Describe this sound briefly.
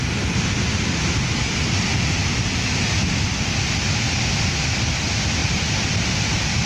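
A muddy river in flood, overflowing its banks: a loud, steady rushing of fast, turbulent water with a deep rumble underneath.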